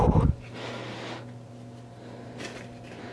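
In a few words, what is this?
snort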